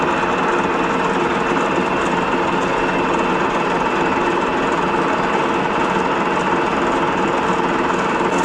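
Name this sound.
lathe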